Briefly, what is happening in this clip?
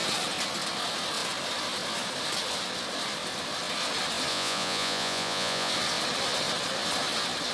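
Diesel-driven organic fertilizer grinding mill running steadily, a loud, dense mechanical din of engine and grinder together.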